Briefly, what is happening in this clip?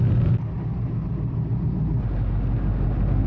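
Motor yacht engine running steadily at low speed, a deep hum.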